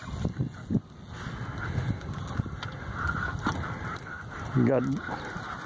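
Fishing reels under heavy load as two rods fight big fish: a steady, wavering buzz of line and drag, with a few sharp knocks in the first second.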